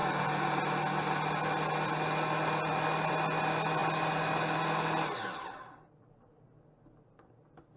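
Oster 12-speed blender with a food-processor bowl running steadily, grinding bread into breadcrumbs. About four and a half seconds in it is switched off and the motor winds down, followed by a few faint clicks.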